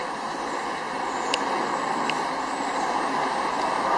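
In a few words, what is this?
ambient noise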